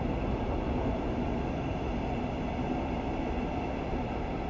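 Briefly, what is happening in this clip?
Interregio-Express passenger coaches rolling out of the station at low speed, with a steady rumble of wheels on rails.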